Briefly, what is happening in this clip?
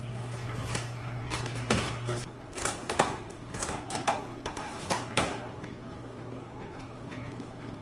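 Karaage frying in a deep fryer.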